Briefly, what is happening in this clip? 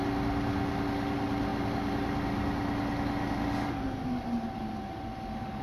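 Diesel railcar heard from inside the carriage while under way.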